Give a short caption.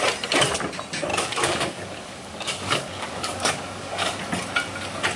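Diesel hydraulic excavators running with a steady engine drone, with irregular scraping and clattering as a steel bucket digs into gravelly sand and rocks.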